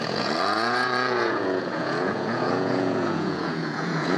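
A car engine revving hard in repeated swells, its pitch climbing and falling: once about a second in, again a couple of seconds later, and rising once more near the end.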